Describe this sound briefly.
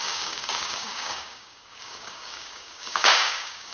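Bubble wrap and plastic packaging crinkling and rustling as it is pulled off a framed record plaque.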